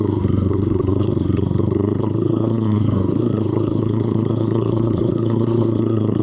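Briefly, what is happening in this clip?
ATV engine running steadily.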